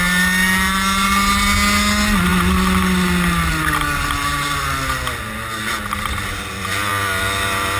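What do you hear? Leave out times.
Racing kart engine, close up from on board, revving up along the straights and dropping back as it slows for corners.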